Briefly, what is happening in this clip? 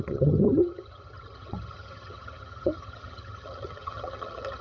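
Underwater gurgling of air bubbles in a swimming pool over a steady hum.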